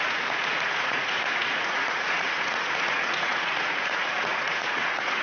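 Audience applauding steadily, a dense patter of many hands with a few sharper single claps standing out.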